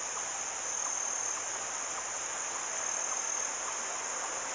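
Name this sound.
insects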